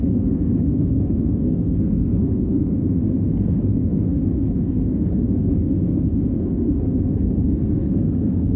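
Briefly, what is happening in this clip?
Boeing 737's turbofan engines at climb thrust just after take-off, heard inside the cabin as a steady, deep drone.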